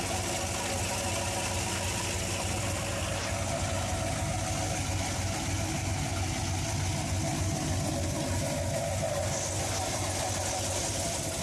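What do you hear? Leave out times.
Modified 5.3-litre V8 of a 2008 Chevrolet Silverado, with an EPS 227/230 camshaft and a FAST LSXRT 102 intake, idling steadily.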